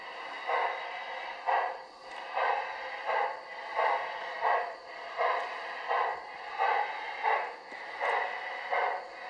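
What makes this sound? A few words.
model steam locomotive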